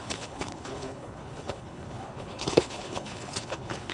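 Catcher's cleats scuffing and shuffling on the infield dirt, with one sharp knock of the baseball striking the catcher's mitt or gear about three quarters of the way through.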